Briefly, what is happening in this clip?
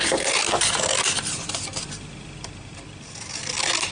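Scissors cutting through white cardstock.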